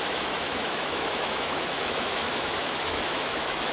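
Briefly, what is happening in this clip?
Shallow stream water rushing and rippling steadily around a wading angler's legs.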